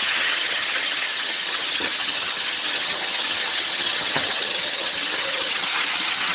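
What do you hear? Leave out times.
Whole red tilapia deep-frying in hot oil in a wok, a steady sizzle, stirred now and then with a spatula.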